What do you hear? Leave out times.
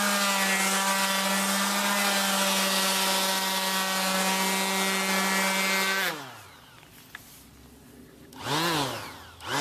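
TOTAL TF1301826 electric finishing sander running under load with a steady hum, its pad sanding an old painted wooden board.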